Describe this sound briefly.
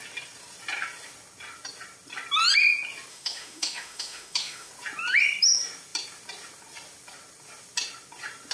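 Corn kernels being stirred in a metal wok, the utensil scraping and tapping the pan in quick short strokes.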